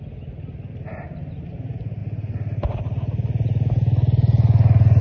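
A motor vehicle's engine running with a low, fast-pulsing note, growing steadily louder through the second half and loudest near the end.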